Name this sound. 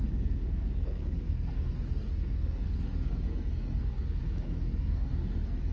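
boat engine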